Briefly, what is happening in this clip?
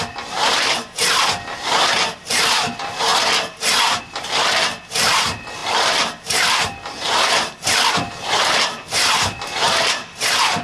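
A 4.5-foot Tuttle-tooth one-man crosscut saw cutting through a log by hand. Each push and pull stroke rasps through the wood in a steady, even rhythm.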